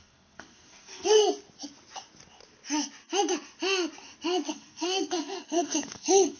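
A toddler's voice in a run of short laughing, babbling calls, each rising and falling in pitch, about two a second, starting about a second in.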